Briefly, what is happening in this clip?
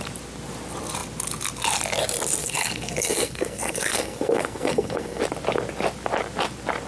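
Close-miked bites and chewing of flaky egg-tart pastry: dense, irregular crackly crunches with wet chewing in between.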